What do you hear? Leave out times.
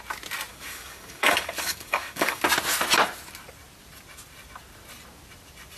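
Wooden scabbard strips and boards being handled on a workbench.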